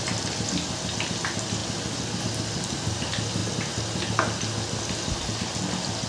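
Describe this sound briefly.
Shakkar pare (layered maida dough) deep-frying in moderately hot oil in a pan: a steady sizzling hiss with a few small sharp pops and ticks.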